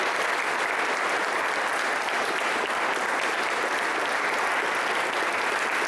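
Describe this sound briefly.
A concert audience applauding, the clapping loud and steady throughout.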